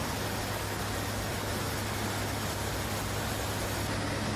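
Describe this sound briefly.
Steady drone of a C-130's four turboprop engines heard inside the flight deck in flight: a loud, even rush of noise over a low hum.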